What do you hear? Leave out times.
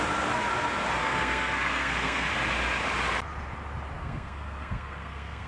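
Highway traffic.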